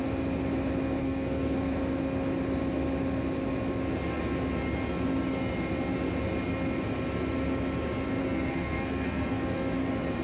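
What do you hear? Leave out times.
Steady machinery hum of the cargo-handling gear working a clamshell grab during grain discharge from a bulk carrier. It holds one even pitch with overtones and no sharp knocks.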